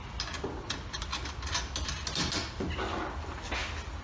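Scattered light metallic clicks and taps as a bolt and nut are fitted by hand through the steel wheelbarrow arm into the axle brace, over a low steady hum.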